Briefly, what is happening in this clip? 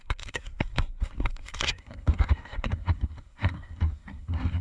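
Handling noise on an action camera's microphone as the camera is jostled about.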